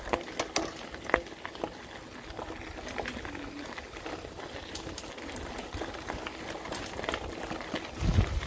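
Mountain bike tyres rolling over a gravel trail: a steady crunching hiss broken by frequent sharp clicks and rattles, with a low rumble coming in near the end.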